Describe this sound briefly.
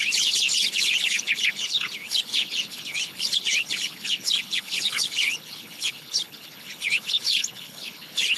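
Birds chirping in quick runs of short high notes that come and go in bouts.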